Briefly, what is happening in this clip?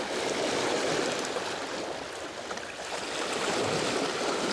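Sea water washing against the rocks of a seawall.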